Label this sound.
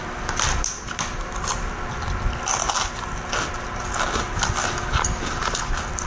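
wrapping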